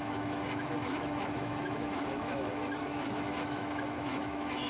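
Canon G-series ink-tank printer running its ink-charging cycle, the pump drawing ink from the tanks through the tubes: a steady hum with a soft tick about twice a second.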